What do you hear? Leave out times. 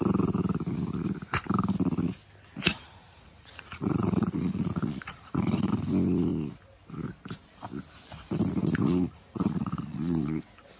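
Puppies growling while play-biting each other.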